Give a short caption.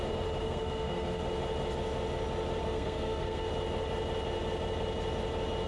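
EMD 12-710G3C-EC twelve-cylinder two-stroke diesel prime mover of an F59PHI locomotive idling steadily: a fast, even throb with a steady whine over it.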